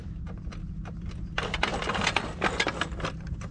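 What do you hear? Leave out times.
Hydraulic floor jack being positioned and pumped under a bulldozer's belly pan: irregular metal clicks and knocks.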